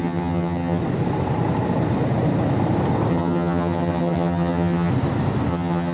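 Steady low rumble of a motor vehicle going by, swelling slightly through the middle and easing off near the end.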